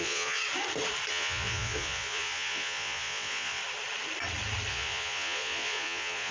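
Onion-and-spice masala sizzling steadily in oil in a kadhai as it is stirred, at the stage where the masala has begun to release its oil. A few sharp clicks sound over the sizzle, the loudest about four and a half seconds in.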